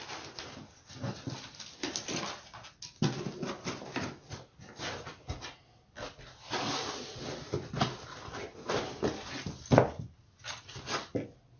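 Rustling and crinkling of plastic wrapping and packaging, with short knocks and scrapes, as 3D printer parts are handled and lifted out of their box; the sound thins out near the end.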